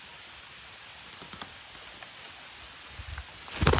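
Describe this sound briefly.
Two flurries of rapid wing beats from green parakeets on a branch.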